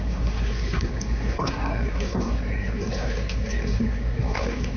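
Hands rubbing oiled, seasoned raw chicken drumsticks in a glass baking dish: soft, irregular wet squishes and clicks over a low steady hum.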